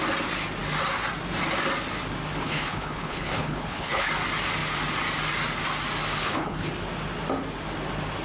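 Long wooden straightedge scraped up and down over freshly applied cement plaster on a wall, a run of rasping strokes that eases off about six and a half seconds in. A steady low hum runs underneath.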